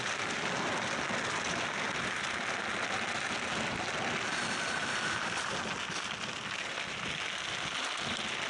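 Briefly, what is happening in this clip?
Riding noise of a Cannondale mountain bike descending a dry dirt and gravel single-track, heard from a helmet camera: a steady, rough hiss of tyres on dirt mixed with rushing air.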